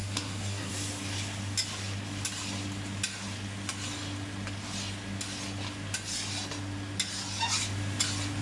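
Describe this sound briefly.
A metal spatula scraping and knocking in an aluminium karahi as crumbly fried gram-flour mixture is stirred into thick sugar syrup, giving irregular scrapes and clicks. A steady low hum runs underneath.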